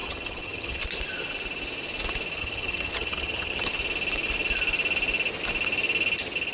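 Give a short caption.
Steady rainforest chorus of calling frogs and insects.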